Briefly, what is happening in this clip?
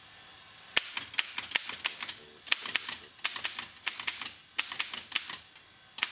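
Antique Remington manual typewriter.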